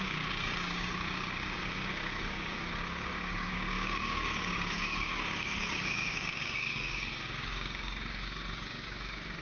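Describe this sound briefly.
Go-kart engine running at speed beneath the onboard camera, its note rising and falling as the driver works the throttle through the corners.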